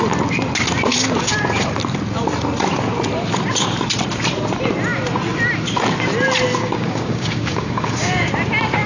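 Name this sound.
tennis ball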